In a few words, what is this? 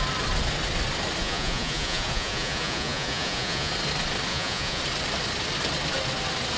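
street traffic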